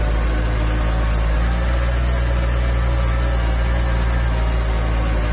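Tractor engine running steadily at an even low pitch, heard close up from on the tractor, over a constant rush of its tyres churning through shallow river water.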